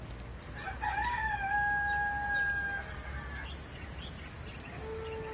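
A rooster crows once, ending in a long held note. A shorter, lower call follows about four and a half seconds in.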